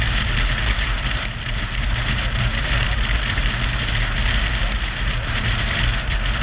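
Motorcycle cruising at a steady speed: a constant engine drone under heavy wind and road noise rushing over the microphone.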